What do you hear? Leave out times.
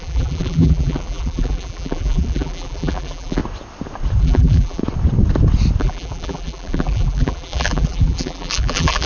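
Footsteps on a path of perforated concrete paving slabs, knocking along over a low, rumbling wind noise on the microphone.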